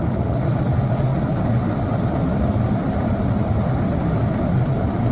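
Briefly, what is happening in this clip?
Helicopter engine and rotor running steadily, heard from on board in the cabin: a loud, even drone with low rumble and no change in pitch.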